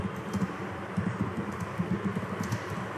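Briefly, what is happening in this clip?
Typing on a computer keyboard: a run of irregular key clicks over a steady low background hum.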